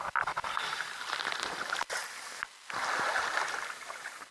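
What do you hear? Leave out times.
Sea kayak capsizing and rolling back upright.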